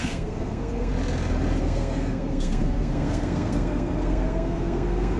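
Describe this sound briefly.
Interior of a Neoplan/ΕΛΒΟ N4007 city bus under way: steady engine and road rumble in the cabin.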